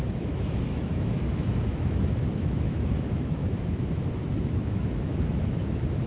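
Steady low rumble of wind on the microphone, with ocean surf washing behind it.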